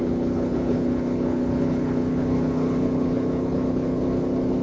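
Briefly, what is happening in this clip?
Stock car's V8 engine running hard at speed, heard from inside the cockpit.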